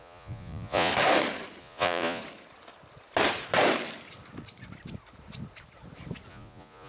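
Four shotgun shots at flushed partridges: two about a second apart, then a pair in quick succession, each trailing off in a long echo.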